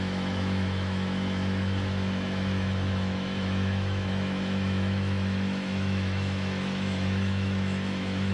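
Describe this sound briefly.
Honda GX35 single-cylinder four-stroke engine on a kayak outboard leg running steadily under way, its note wavering slowly and evenly.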